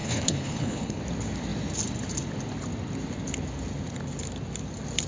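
A tortoise biting and chewing a strawberry: faint, scattered small clicks and crunches.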